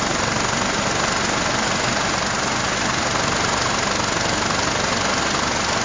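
US Coast Guard MH-65 Dolphin helicopter in flight, heard from aboard: a steady, unbroken rush of rotor and twin turboshaft engine noise with a constant high whine over it.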